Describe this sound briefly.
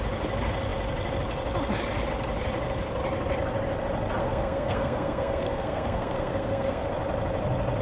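Steady idling engine hum with a constant drone.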